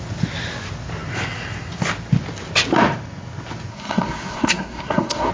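A horse's hoof being lifted and set on a farrier's hoof stand: soft shuffling with a few brief knocks, the sharpest about halfway through.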